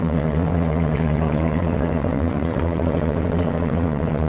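An engine running steadily at one even low pitch.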